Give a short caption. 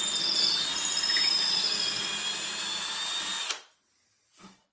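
Cordless drill boring a 19/64-inch hole straight through a wooden drawer front, running steadily with a whine that wavers slightly in pitch.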